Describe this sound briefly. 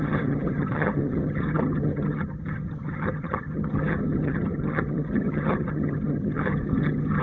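Hobie Compass Duo pedal kayak under way at sea, with water rushing and splashing along the hull and wind on the microphone.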